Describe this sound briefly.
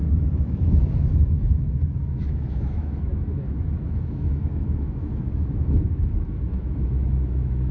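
Inside a moving car: a steady low rumble of engine and tyre noise as the car drives along the road.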